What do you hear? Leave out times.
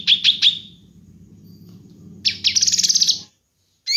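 A cucak kinoi leafbird singing loud, high phrases.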